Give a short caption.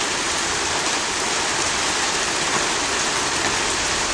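Steady rain falling in a thunderstorm, an even hiss with a few sharp drip ticks close by.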